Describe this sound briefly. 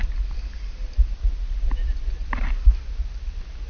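Low rumble of wind on a helmet-mounted camera's microphone. Over it come scattered short scuffs and clicks as a climber's hands and gear move on sandstone, and a few brief vocal sounds from the climber.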